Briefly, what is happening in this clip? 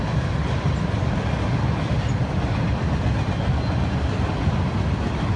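A freight train passing close by.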